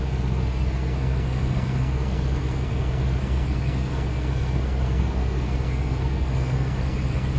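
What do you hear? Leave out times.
Light aircraft's piston engine and propeller running steadily on final approach, heard from inside the cockpit.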